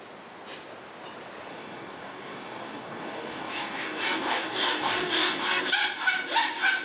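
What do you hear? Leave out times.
Hacksaw cutting through a stag (deer) antler clamped in a vise.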